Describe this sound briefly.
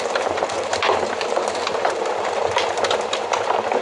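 Logs burning in a fireplace, crackling steadily.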